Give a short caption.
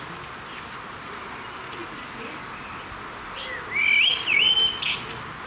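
Garden songbirds calling.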